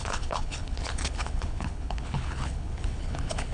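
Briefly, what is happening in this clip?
Trading cards being handled and flipped through one by one, making irregular sharp clicks and snaps of card stock.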